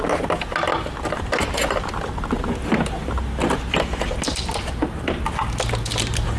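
Irregular small plastic clicks and taps as a turn-signal bulb socket and its wiring harness are handled and fitted.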